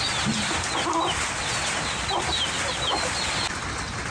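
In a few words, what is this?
chicken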